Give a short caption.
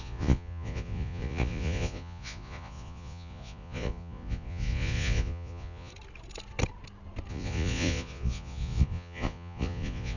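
Small metal hardware and hand tools handled on a workbench: irregular clicks, taps and light rattles, with a faint steady hum underneath.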